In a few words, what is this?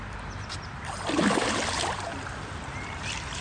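fish splashing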